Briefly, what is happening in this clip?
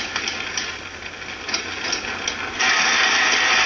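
Slapstick film soundtrack heard through laptop speakers: light clicks and rattles.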